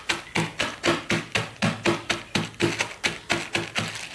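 A long wooden pestle pounding peanuts in a double plastic bag, about four sharp knocks a second, coarsely cracking the peanuts in half. The knocks stop near the end.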